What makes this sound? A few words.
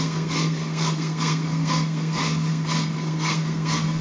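knife chopping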